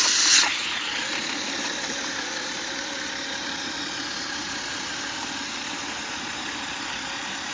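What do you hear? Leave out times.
Small electric motors of a toy remote-control amphibious car running with a steady whine. The whine cuts out briefly several times and comes back.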